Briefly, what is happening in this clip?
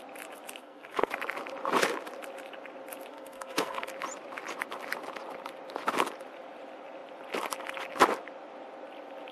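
Gray squirrel cracking and chewing seeds and shuffling through birdseed on a feeder tray: irregular sharp clicks and cracks.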